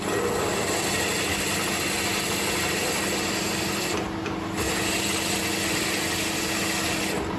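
Milling machine spindle running while an end mill cuts around the edge of a small metal flange: a steady hum with the hiss of the cut. The hiss drops away briefly a little past halfway and again near the end.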